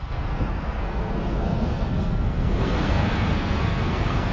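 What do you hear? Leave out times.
Wind rumbling on the microphone mixed with the rushing noise of a high-speed train on the line.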